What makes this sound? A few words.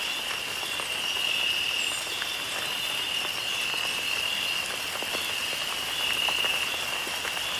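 insect chorus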